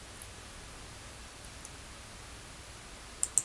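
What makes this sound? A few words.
computer mouse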